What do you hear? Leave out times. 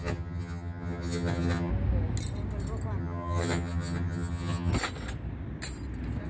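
Small metal pieces clinking and rattling as they are handled, in many short irregular clicks over a steady low rumble, with faint voices in the background.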